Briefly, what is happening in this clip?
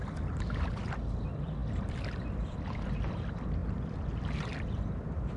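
Small wavelets of a calm sea lapping and splashing on a sandy shore, in irregular little splashes over a steady low rumble.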